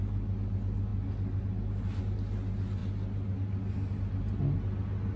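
Steady low hum of room background noise, with a few faint light handling sounds around the middle.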